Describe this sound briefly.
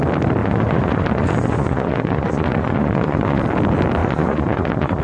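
Steady noise of a car on the move: road and cabin rumble, with wind buffeting the microphone.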